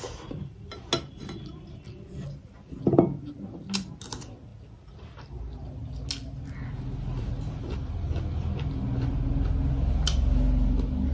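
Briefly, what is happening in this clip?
Close-miked eating: a metal spoon clinks and scrapes against a porcelain bowl of rice in several sharp ticks.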